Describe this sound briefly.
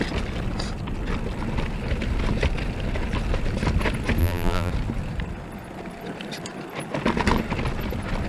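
Mountain bike descending a dirt singletrack: tyres running over dirt and rock under a steady rush of wind on the camera microphone, with the bike rattling and clicking over bumps.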